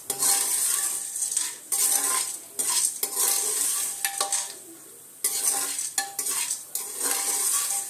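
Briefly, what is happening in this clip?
A ladle scraping and clinking against an aluminium pressure-cooker pot as popcorn kernels are stirred in hot oil, with the kernels rattling and a faint sizzle.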